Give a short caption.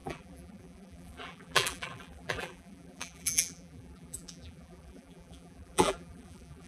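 Scattered light clicks and knocks from a KME guided knife sharpening system and its stones being handled while the stone is changed to the 1500 grit.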